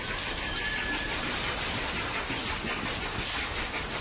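HO-scale model train running past on its track, a steady rolling rumble with a rapid, regular clicking.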